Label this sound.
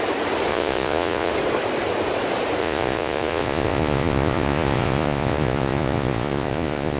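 ocean waves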